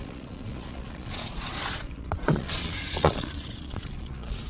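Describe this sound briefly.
Granular fertilizer shaken from a shaker canister, the granules pattering and hissing onto potting soil and sweet potato leaves in two spells.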